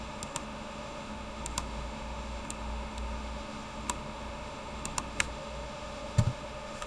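Computer mouse clicks, about nine short sharp clicks spaced irregularly, with one duller knock about two-thirds of the way through, over a faint steady electrical hum.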